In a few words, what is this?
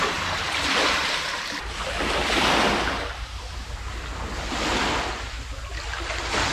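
ocean waves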